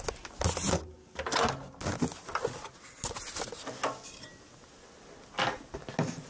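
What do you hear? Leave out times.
Irregular clicks and knocks of handling as a plastic beaker of heated water is taken out of a microwave oven, set down on a bench and a thermometer probe dipped into it.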